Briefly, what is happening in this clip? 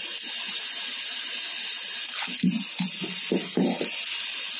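Plastic film crinkling as it is fitted around plastic bird-food jars, with scattered knocks of the jars being handled on a wooden table, over a steady hiss.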